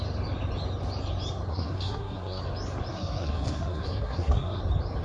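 Small birds giving short, high chirps over and over, several a second, over a steady low rumble.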